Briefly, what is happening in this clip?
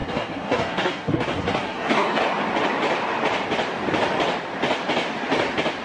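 EMD diesel locomotive passing through at about 130 km/h, sounding its multi-tone horn in three blasts over the engine's rumble.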